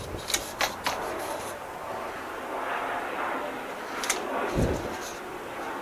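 Handling noise from a vertical antenna's white tube being worked on a plastic table: a few sharp clicks and light knocks, with a dull thump about three quarters of the way in.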